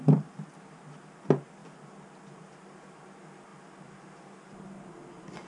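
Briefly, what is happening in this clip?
A drywall taping knife knocking against a plastic utility sink as it is washed off, a handful of sharp knocks.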